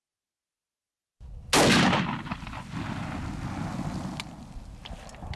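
A single gunshot about one and a half seconds in, a deer hunter's shot, followed by a long low rumble of echo rolling on for several seconds. A few sharp clicks and knocks come near the end.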